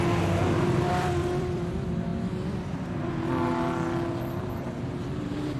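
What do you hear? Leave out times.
Formula One racing car engines running at high revs.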